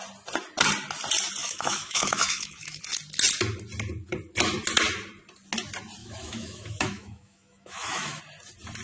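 Irregular scraping, rattling and clicking from a steel mixer-grinder jar being handled with roasted chickpeas and almonds inside, ahead of grinding.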